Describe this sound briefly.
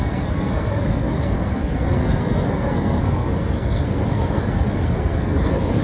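Steady low rumble of a jet airliner's engines as it flies over on final approach.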